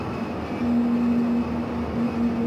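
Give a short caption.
Interior noise of a New Flyer XN60 articulated bus under way: its Cummins Westport ISL G natural-gas engine and road noise running steadily.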